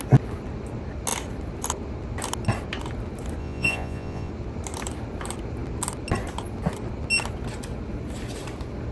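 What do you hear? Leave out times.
Light metallic clicks and clinks from steel hand tools, a socket and wrench, being handled against the flywheel bolts and on the workbench. About a dozen come at irregular intervals, some with a short ring.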